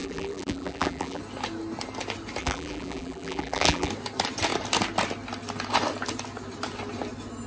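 Plastic vitamin supplement pouch crinkling and rustling as it is handled, in irregular crackles and clicks that come thickest around three and a half to five and a half seconds in.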